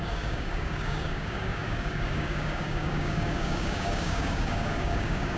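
Steady low rumble with a constant hum: the machinery and ventilation noise of a cruise ship's open deck, with no single event standing out.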